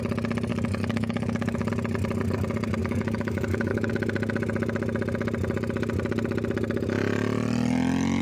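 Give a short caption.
Old Honda motorcycle with a loud aftermarket exhaust running at steady revs, an even, deep exhaust note of the kind likened to a helicopter.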